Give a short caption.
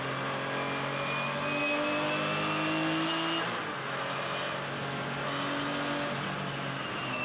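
Porsche 996 Cup race car's flat-six engine under hard acceleration, heard from inside the cockpit. Its pitch climbs through each gear and drops back at each upshift, several times over.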